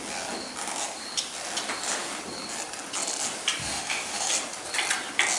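A ridden horse moving on soft arena footing: irregular light clicks and scuffs of hooves and tack, with one dull thump a little after three seconds in.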